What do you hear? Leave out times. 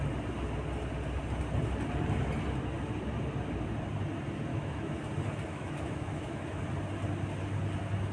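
Cabin noise inside a moving bus: the engine drones steadily under the hiss of tyres on a wet road.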